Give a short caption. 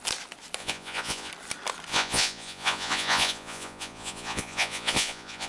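Stiff plastic blister packaging of a phone case crinkling and crackling as it is pried open by hand, with irregular sharp clicks and snaps.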